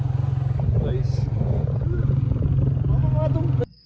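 Motorcycle engine running steadily as the bike is ridden, with voices over it. The engine sound cuts off suddenly near the end.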